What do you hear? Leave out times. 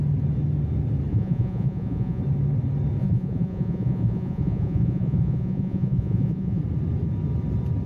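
Cabin noise of an ATR turboprop airliner during its landing approach: a steady low propeller and engine drone with faint higher tones over it.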